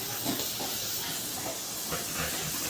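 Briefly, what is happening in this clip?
Steady hiss of a fine water spray misting over a soaped dog, rinsing it off.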